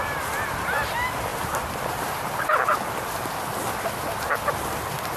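Embden geese honking: a loud cluster of honks a little before halfway through, and a shorter one later.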